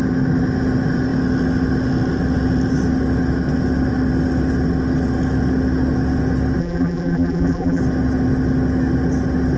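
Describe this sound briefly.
Jet airliner cabin noise in flight: the steady drone of the engines and airflow heard from a window seat over the wing, with a constant low hum.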